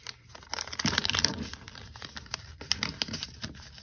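A sheet of paper crinkling and rustling as it is folded and creased by hand, with many small crackles that are busiest about a second in.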